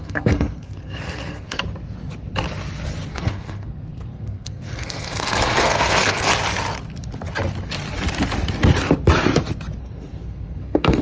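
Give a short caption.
Hands rustling and scraping the white wrapping paper and cardboard of a shoebox while unpacking sneakers.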